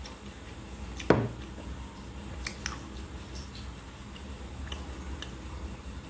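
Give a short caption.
Eating by hand from a ceramic plate: fingers scraping and tapping on the plate, with mouth sounds of chewing.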